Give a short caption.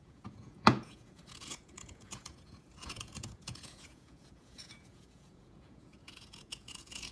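Small kitchen knife shaving a dried cake of cleaning paste.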